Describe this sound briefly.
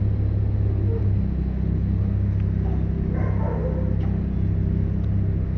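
Steady low motor hum.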